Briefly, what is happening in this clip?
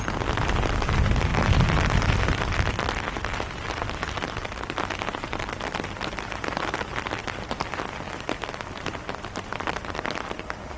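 Steady rain pattering on wet paving stones, made up of countless small drop taps.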